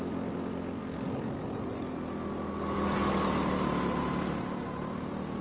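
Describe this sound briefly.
Go-kart running on a track: a steady motor drone with a thin high whine that slides up and down with speed.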